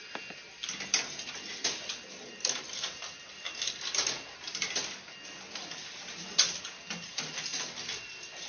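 Marbles rolling and clattering through a wooden marble-run sculpture: irregular clicks and short rattles as they run along and drop between the wooden tracks.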